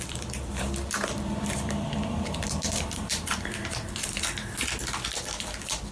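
A chewy sweet's wrapper crinkling and tearing as it is picked and peeled open by hand: a faint, irregular string of small crackles and snaps.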